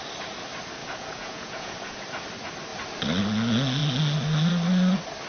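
Sleeping dog snoring, with a drawn-out low moan about halfway through that rises slowly in pitch and lasts about two seconds.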